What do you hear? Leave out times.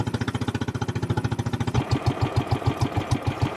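A small boat engine running at a steady, rapid chug.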